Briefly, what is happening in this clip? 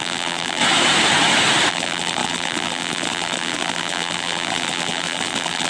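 Steady, loud rushing of a fast-flowing river, an even wash of water noise with no breaks.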